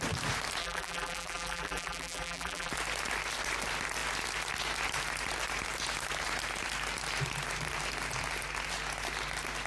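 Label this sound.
applause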